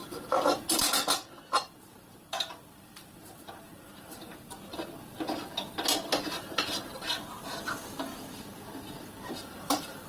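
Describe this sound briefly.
Small metallic clinks, taps and scrapes as knurled brass clamp nuts are fitted and screwed by hand onto the firebox lugs of a miniature live-steam locomotive.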